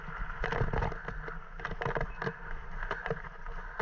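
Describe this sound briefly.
Mountain bike ridden fast downhill on a dry dirt trail: tyres crunching over dirt and loose stones, with frequent knocks and rattles from the bike as it hits bumps, over steady wind noise on the mic.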